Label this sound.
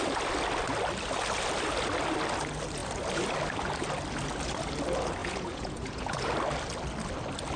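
lake waves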